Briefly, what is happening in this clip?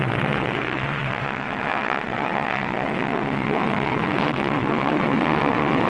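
Jet strike aircraft in flight.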